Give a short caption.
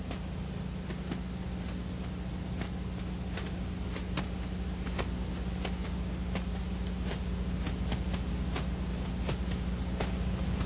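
Steady low hum and hiss of a worn old audio track.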